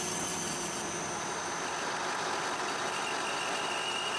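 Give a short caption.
Metal lathe turning a steel shaft while the cutting tool takes a cut. It runs steadily.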